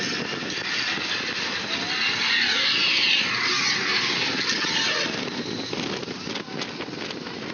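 Slinky Dog Dash roller coaster train running along the track: a steady rumble with rushing wind, a little louder around the middle.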